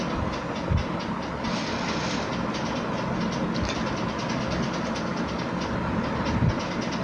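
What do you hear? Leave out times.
Country-chicken curry coming to the boil in an aluminium pot: a steady, faint hiss with fine bubbling ticks, and a few light knocks.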